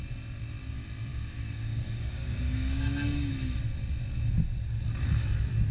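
Yamaha dirt bike's engine running under way, heard through heavy wind rumble on the rider's camera, with a brief rise and fall in engine pitch about two and a half seconds in.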